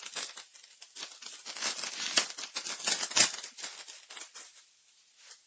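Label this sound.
booster pack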